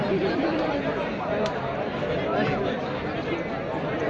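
Large audience chattering, many voices talking over one another at once with no one voice standing out.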